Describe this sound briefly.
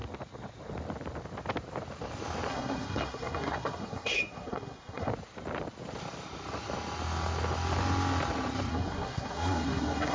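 Motorcycle and scooter engines running during a road ride, a steady hum under much road noise.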